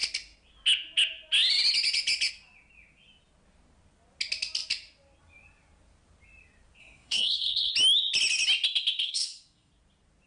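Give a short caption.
Orange-headed thrush (anis merah) singing in a cage: loud phrases of clear gliding whistles and fast chattering trills, given in bursts with short pauses between them.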